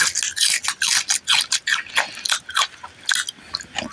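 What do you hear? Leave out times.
Someone chewing crunchy chips close to the microphone.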